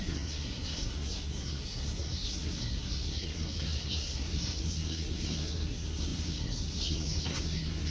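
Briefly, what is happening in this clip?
Outdoor ambience: small birds chirping briefly now and then over a steady low rumble.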